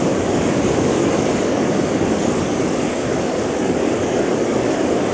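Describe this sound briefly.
Sea surf breaking and washing around the rocks of a rocky shore, with wind buffeting the microphone.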